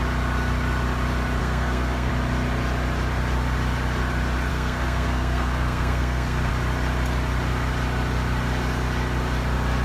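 Generator running with a steady, even low hum.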